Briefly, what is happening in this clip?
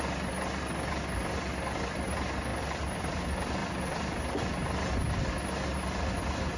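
Scania R113 truck's diesel engine running steadily while the truck stands with its concrete mixer drum turning.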